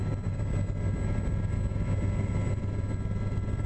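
Aérospatiale Gazelle helicopter in flight, heard from inside the cabin: its Turbomeca Astazou turbine and three-blade rotor make a steady low drone with several steady high tones above it.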